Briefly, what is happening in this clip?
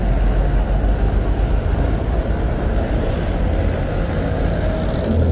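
Street traffic: cars and a motorbike passing on the road, heard as a steady engine and tyre rumble.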